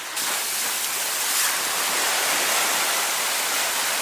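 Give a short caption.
Surf washing onto a sandy beach.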